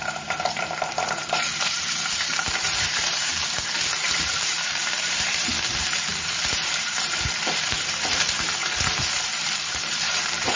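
Ginger-garlic paste and chopped onion sizzling in hot oil in a nonstick frying pan, stirred with a slotted spatula. The sizzle grows louder about one and a half seconds in, and the spatula strokes scrape against the pan.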